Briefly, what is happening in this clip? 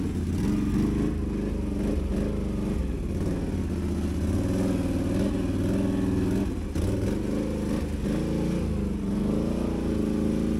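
ATV (quad bike) engine running under changing throttle, its pitch rising and falling.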